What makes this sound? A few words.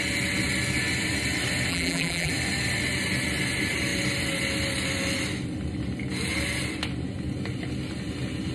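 pepper grinder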